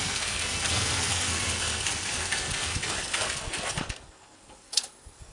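Car engine being cranked with gasoline fed in through the brake booster vacuum hose: it catches right away, runs for about four seconds with a steady low hum, then dies out. An engine that starts and runs briefly on fuel fed this way points to a fuel delivery problem, with spark present.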